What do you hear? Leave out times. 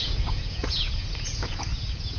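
Many small birds chirping and trilling from the fields.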